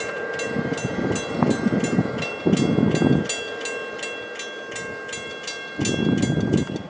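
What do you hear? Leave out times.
MBTA commuter train passing at speed through snow.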